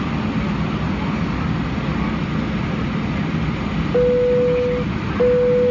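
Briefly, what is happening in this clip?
Steady engine and cabin rumble inside an Airbus A319 airliner taxiing.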